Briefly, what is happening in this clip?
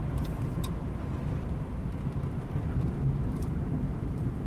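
The 1987 Buick LeSabre's 3.8-litre V6, heard from inside the cabin while driving with the hood removed, so the engine is much louder than usual.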